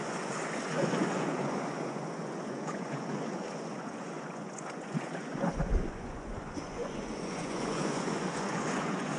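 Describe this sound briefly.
Sea waves washing in shallow water.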